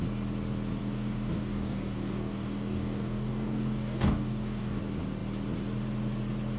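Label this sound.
mechanical hum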